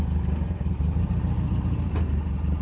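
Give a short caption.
Forklift engine running steadily with a low, even drone while the forklift holds a lifted engine on its forks.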